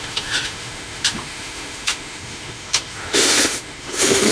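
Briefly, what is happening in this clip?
A person eating instant noodles.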